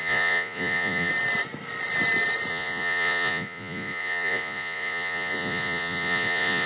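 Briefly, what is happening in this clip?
Wood lathe turning a large wooden blank while a hand-held gouge cuts into it, throwing off shavings.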